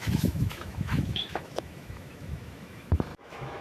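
A few soft footsteps and rustles, then a single sharp click about three seconds in.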